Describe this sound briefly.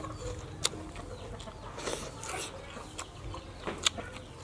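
Chickens clucking in the background, with a few scattered sharp clicks.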